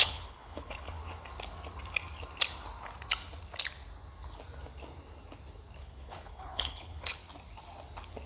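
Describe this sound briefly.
Close-miked chewing and biting of instant noodles with sardine and egg, with scattered sharp mouth clicks and smacks over a low steady hum.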